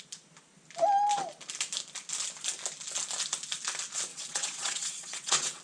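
Crinkly plastic candy wrapper being torn open and handled, a dense run of crackles. About a second in, a short hummed voice sound stands out above it.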